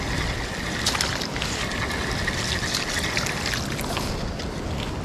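Wind buffeting the microphone in a steady low rumble, with a few light clicks and a faint high whine in the middle as a small spinning reel is cranked to bring in a hooked crappie.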